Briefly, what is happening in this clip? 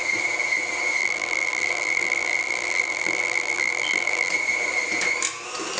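Electric tilt-head stand mixer running with its dough hook, kneading a soft yeast dough.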